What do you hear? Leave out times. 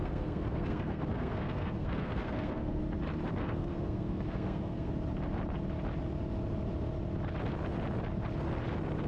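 Honda Rebel 500's parallel-twin engine running through a TBR Comp S aftermarket exhaust while riding, its note holding fairly steady, with heavy wind noise on the microphone.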